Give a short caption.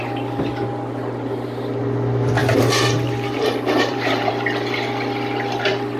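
A miniature model of a 1970s Briggs Abingdon toilet flushing: water running from its tank and swirling down the bowl until it drains away. A few sudden louder sounds break through the running water.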